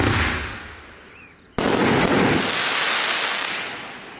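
A 500 g firework cake firing two aerial shots. Each goes off as a sharp bang followed by a noisy tail that fades, the first a little after the start and the second about one and a half seconds in, its tail lasting around two and a half seconds.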